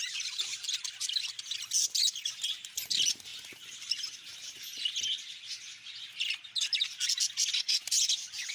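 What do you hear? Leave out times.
A flock of budgerigars chattering and chirping without pause, a dense high-pitched warbling mix of many birds at once.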